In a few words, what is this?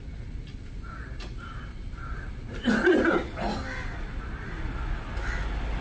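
engine, bird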